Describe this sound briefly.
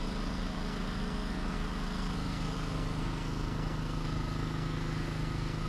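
Small engine of a Lukas hydraulic rescue-tool power unit starting and running steadily.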